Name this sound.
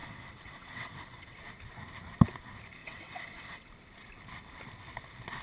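fish splashing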